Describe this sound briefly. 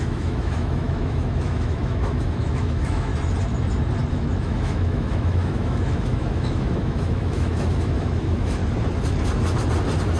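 Ferry's engines running with a steady, loud low rumble, heard from on board.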